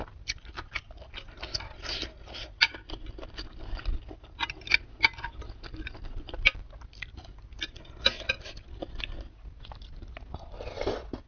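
Close-miked chewing and wet mouth sounds of eating spicy noodle soup, with a metal spoon and fork clinking against the bowl as noodles are lifted. Near the end comes a slurp as a spoonful reaches the mouth.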